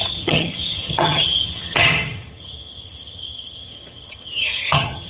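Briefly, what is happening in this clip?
Crickets chirping steadily in the background while a plastic bowl upturned on a paper plate is handled and tapped. There are several short knocks.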